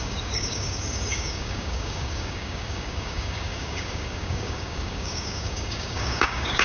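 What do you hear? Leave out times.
Batoning firewood: a baton knocking on the spine of a knife driven into a small log on a chopping stump, splitting it into kindling.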